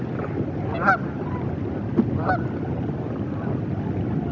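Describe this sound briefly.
Distant geese honking.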